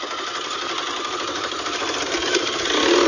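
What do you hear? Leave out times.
Electric drill's motor whirring steadily under load as it drives a motorcycle in place of the engine.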